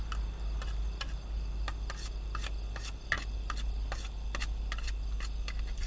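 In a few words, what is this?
utensils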